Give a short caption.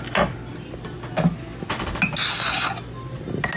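Scattered clicks and knocks of small tools and metal being handled.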